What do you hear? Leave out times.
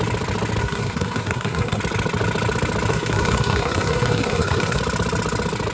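1925 Caille Pennant lightweight twin outboard motor idling steadily.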